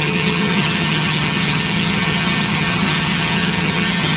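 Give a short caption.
Corley circle sawmill running.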